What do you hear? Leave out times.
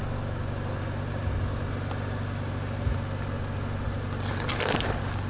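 Ford Ranger Raptor pickup's engine running steadily at low revs as it crawls over rock.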